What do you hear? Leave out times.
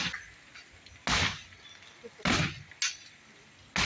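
Axe chopping into the green trunk of a peach tree.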